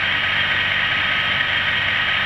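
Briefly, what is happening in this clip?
Steady mechanical whirr of small model-train motors and gears running on an OO gauge layout.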